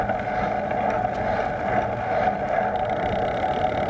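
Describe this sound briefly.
Steady rush of wind on the microphone and tyre noise from a bicycle rolling along a road at speed.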